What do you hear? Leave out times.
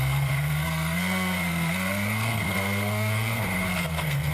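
Citroën C4 WRC rally car's turbocharged four-cylinder engine under hard driving. It revs up and down again and again through the gears and corners.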